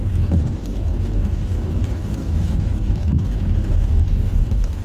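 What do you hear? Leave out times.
Steady low road and tyre rumble of a car driving on wet pavement, heard from inside the cabin.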